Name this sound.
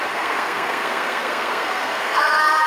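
child singing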